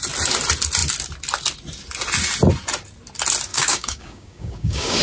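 Small plastic packet of diamond-painting drills crinkling as it is cut open with scissors and handled, with one dull knock a little past halfway.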